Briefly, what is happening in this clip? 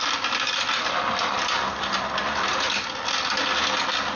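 Battery-powered Let's Go Fishing game running: its motor and plastic gears turn the spinning pond tray with a steady hum and a rapid, uneven clicking and rattling.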